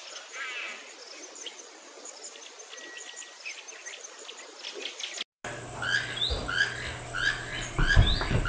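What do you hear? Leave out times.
Several birds chirping and singing in quick, high-pitched phrases.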